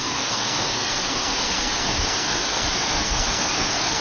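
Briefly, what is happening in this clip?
A roughly 30-metre waterfall pouring into its plunge pool: a steady, dense rush of falling water, with a few brief low thumps here and there.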